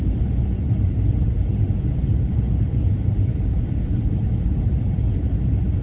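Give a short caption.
Steady low rumble of engine and airflow noise inside a Boeing 737-900ER passenger cabin, with a faint steady whine above it.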